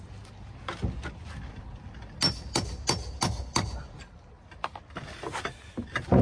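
Claw hammer striking a metal clip into a brick mortar joint to hold a lead step flashing: five sharp, ringing taps about three a second, then a few duller knocks near the end.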